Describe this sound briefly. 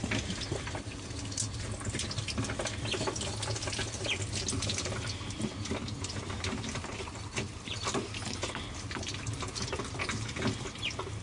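Ducklings peeping now and then in short high calls while they peck at dandelion greens, with many small taps and clicks of bills, over a steady low hum.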